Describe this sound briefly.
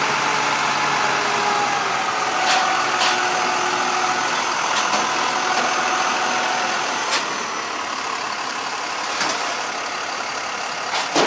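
Diesel engine of a rough-terrain crane running.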